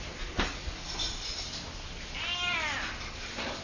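A domestic cat meows once, a single call that rises then falls in pitch, about two and a half seconds in. A short sharp tap sounds about half a second in.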